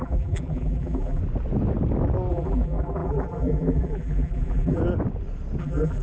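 Wind buffeting the microphone on a fishing boat at sea, a loud, steady low rumble, with the boat's engine noise under it. Brief distant voices call out in the middle.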